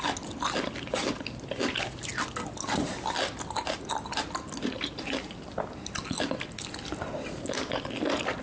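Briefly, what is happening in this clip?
Close-miked crunching and chewing of crisp raw cucumber, a rapid run of sharp crunches throughout.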